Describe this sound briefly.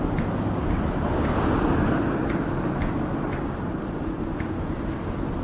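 Street traffic.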